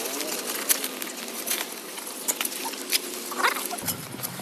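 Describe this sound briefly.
Steel spade digging into turf and soil: scraping and crunching of the blade in the ground.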